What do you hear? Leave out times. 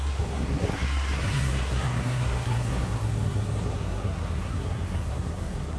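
Engine of the moving vehicle the recording is made from, running steadily with road noise.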